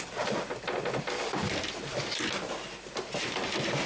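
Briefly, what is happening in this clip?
Five-week-old Airedale Terrier puppies scrambling in a wooden whelping box: irregular scratching of claws and small knocks against the wood and the blanket.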